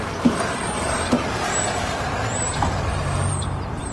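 A handheld gas torch hissing softly as it warms a car door's painted panel before a crease is pushed out. A low vehicle hum sits underneath, and there are a couple of light knocks.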